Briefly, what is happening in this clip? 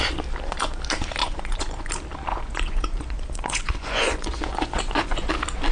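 Close-up eating sounds of a person biting and chewing braised beef tendon: irregular mouth clicks and smacks.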